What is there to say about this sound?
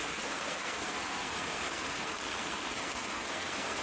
Stream Waterfall Wales
This is a recording of small waterfall, about 3ft drop, in a stream near Rhos, Wales. We had had heavy rain overnight so it was in full flow. To me it also sounds like heavy rain falling. Recorded on Zoom H4N Pro. There is some handling noise at the beginning and end.